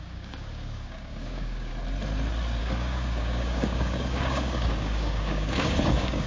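A 2020 Mahindra Thar's engine running steadily under load as it crawls up a loose rocky slope, with a few brief crunches from the tyres on the stones. The sound cuts in abruptly just after the start.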